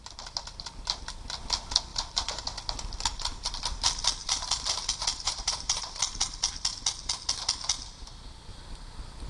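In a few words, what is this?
paintball marker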